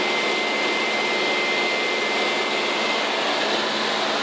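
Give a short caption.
Cabin noise of a single-engine high-wing training aeroplane in flight: the piston engine and propeller running steadily, with a thin steady high whistle over the drone.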